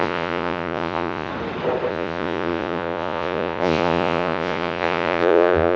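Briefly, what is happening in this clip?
Indoor ice hockey rink ambience: a steady hiss of arena noise with four sharp knocks or clacks and some voices calling out.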